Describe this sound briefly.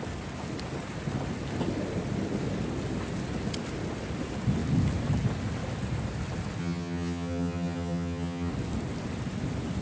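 Heavy rain falling steadily, with several low rumbles of thunder rolling through it.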